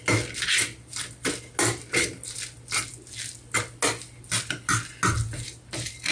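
Metal fork stirring and scraping in a stainless steel bowl through a wet sardine and onion mixture: a steady run of light clinks and scrapes, about two or three a second.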